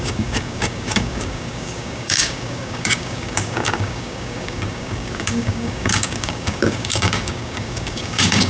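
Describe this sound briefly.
Irregular small clicks and taps of plastic and metal parts inside an opened HP 250 G5 laptop: ribbon-cable connector latches being worked and the cooling fan being unclipped and lifted off the motherboard.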